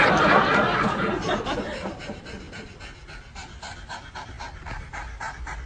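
A loud jumble of sound fades away over the first two seconds. Then a cat pants with its mouth open, in quick, even breaths about three a second.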